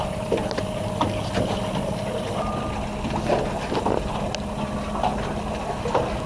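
Houseboat's motor running steadily under way: a low hum with a steady higher whine over it, and occasional sharp clicks and knocks.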